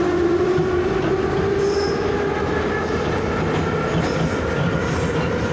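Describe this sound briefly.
Ezh3 metro car heard from inside the car as it accelerates.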